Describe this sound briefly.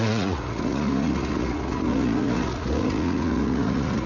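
KTM 300 two-stroke dirt bike engine being ridden, its pitch rising and falling with the throttle.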